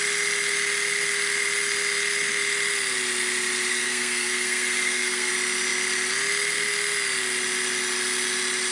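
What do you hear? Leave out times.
Work Sharp Ken Onion Elite belt sharpener running steadily on its medium-grit belt while a knife blade is drawn across it for sharpening passes. It is switched on just as the sound begins.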